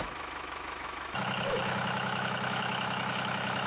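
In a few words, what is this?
tractor engine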